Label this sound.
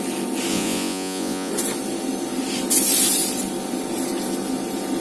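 rustle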